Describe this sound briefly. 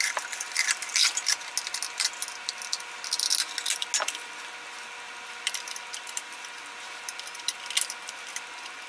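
Scattered light metallic clicks and rattles from a hand screwdriver working on a ceiling fan's brass light kit and its small screws.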